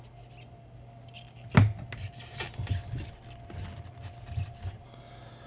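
Acrylic standee being fitted into its acrylic base: a sharp plastic click about two seconds in, then several smaller clicks and scrapes of acrylic pieces rubbing together, over a low steady hum.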